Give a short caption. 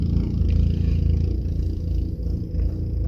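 Gas snow blower engine running steadily as a low, even rumble while it clears snow.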